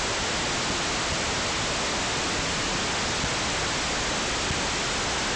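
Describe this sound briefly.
Loud, steady static hiss from an analog FPV video link's audio channel, unchanging throughout, with no engine or other sound audible over it.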